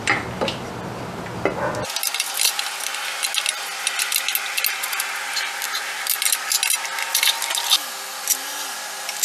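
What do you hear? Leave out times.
Hand tools clicking and scraping against metal engine parts.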